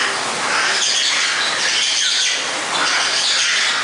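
Many birds chirping and calling at once, a dense chorus of high chirps and squawks that swells and eases about once a second.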